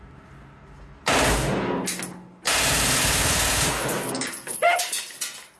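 Full-auto Glock pistol with a ported barrel firing two long bursts back to back, with a short break between them, inside a foam-lined indoor range. A few lighter clinks follow near the end.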